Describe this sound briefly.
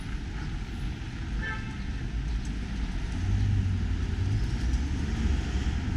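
City street traffic.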